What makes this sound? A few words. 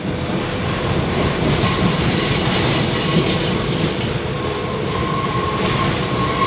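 metro train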